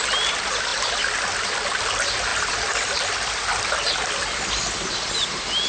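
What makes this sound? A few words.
stream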